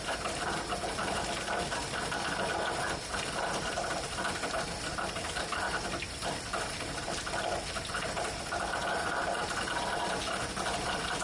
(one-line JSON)
{"title": "Crescent Hill, Louisville, KY, USA - Zen Rain (2:31am)", "date": "2013-09-23 02:31:00", "description": "Rain falling in an elbow of a downspout with cicadas.\nRecorded on a Zoom H4n.", "latitude": "38.26", "longitude": "-85.69", "altitude": "166", "timezone": "America/Kentucky/Louisville"}